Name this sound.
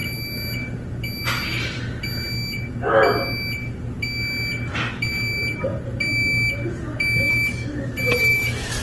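refrigerator beeper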